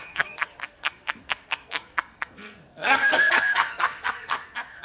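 A man laughing hard in a rapid run of short ha-ha bursts, about five a second, with the laugh swelling louder about three seconds in.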